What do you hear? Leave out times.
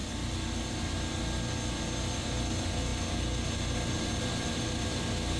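Supermarket refrigeration compressor rack running in its machine room: a steady, loud mechanical drone with a low rumble and a few constant hums on top.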